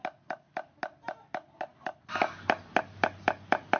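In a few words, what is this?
cleaver chopping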